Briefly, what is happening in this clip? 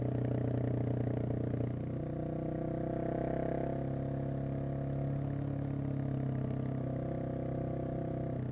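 Husqvarna 701 SM's single-cylinder engine through an Arrow exhaust with the catalyst removed and the dB killer fitted, accelerating hard. The revs rise and drop back at each gear change, several times over.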